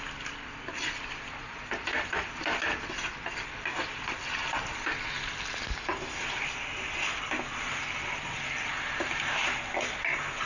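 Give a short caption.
Masala paste and chicken pieces sizzling in oil in a pressure cooker, stirred with a wooden spatula that scrapes and knocks against the pot.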